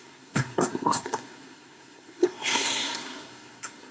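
Small clicks and taps of plastic parts and small screws being handled on a tabletop as a plastic current-clamp housing is taken apart. A short scraping rustle comes about two and a half seconds in, with a last click near the end.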